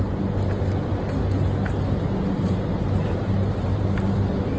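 Steady low hum of street traffic and running car engines, with no break.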